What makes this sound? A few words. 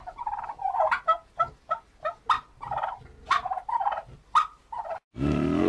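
goat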